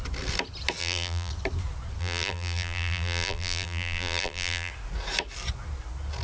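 Kitchen knife slicing through potatoes and tapping down on a wooden chopping board, about eight sharp knocks at roughly one a second, over a steady low rumble.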